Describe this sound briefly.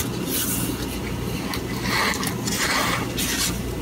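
Paper pages of a thin picture book being handled and turned.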